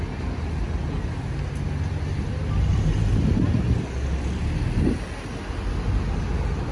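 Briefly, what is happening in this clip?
City street traffic.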